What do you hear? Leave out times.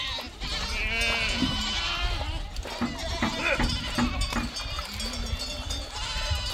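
A herd of goats bleating, many overlapping calls one after another.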